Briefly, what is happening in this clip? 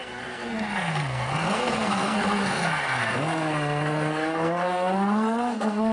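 Rally cars' engines at full throttle, pitch climbing through each gear and dropping at the shifts, across several back-to-back passes.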